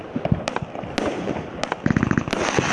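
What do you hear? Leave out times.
Hallmark Terra Ferma 25-shot firework barrage cake firing.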